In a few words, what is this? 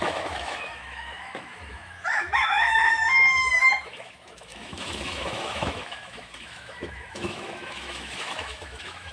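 rooster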